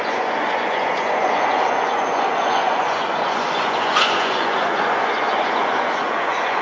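Steady distant roar of a regional jet's two turbofans as it descends on final approach with the gear down. A single sharp click comes about three and a half seconds in.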